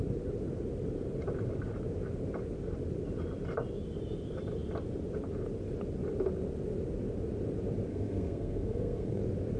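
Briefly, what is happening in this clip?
Zebra dove cooing.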